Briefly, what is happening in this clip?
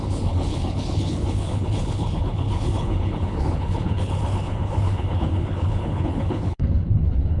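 Diesel train running along the track, a steady loud rumble of the engine and wheels on the rails with some clatter over the rail joints.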